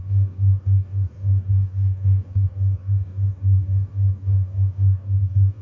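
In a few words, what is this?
hum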